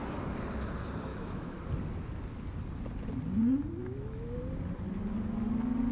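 Wind rushing over the microphone of a moving electric bike, with the e-bike motor's whine rising in pitch: once quickly a little past halfway, the loudest moment, then slowly again near the end as the bike speeds up.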